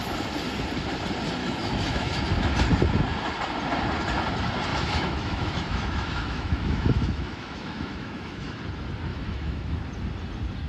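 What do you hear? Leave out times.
Passenger train rolling past close by, its wheels clattering over the rail joints with a faint wheel squeal.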